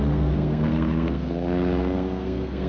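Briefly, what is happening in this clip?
Several propeller-driven biplanes droning in formation flight, their engine pitch slowly rising and falling as the planes pass.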